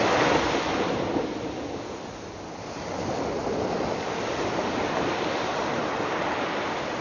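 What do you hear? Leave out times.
Small surf breaking and washing up a sandy beach: a continuous wash of water.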